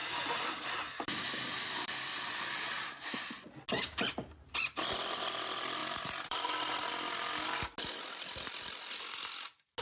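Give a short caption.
Cordless drill and impact driver running in several short bursts as screws are driven into wood.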